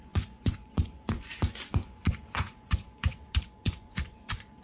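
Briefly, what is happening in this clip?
Stone pestle pounding in a granite mortar, crushing chillies, garlic, anchovies and belacan into a wet sambal paste.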